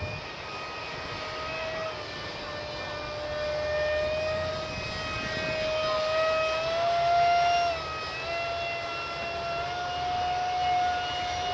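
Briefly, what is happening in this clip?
Electric motor and propeller of a foam X-31 park jet RC model giving a steady whine in flight, its pitch stepping up and down as the throttle changes.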